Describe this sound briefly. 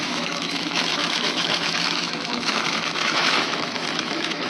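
Plastic bag of shredded cheese crinkling and rustling as it is shaken, with the shreds pattering onto the enchiladas: a steady crackly rustle made of many small ticks.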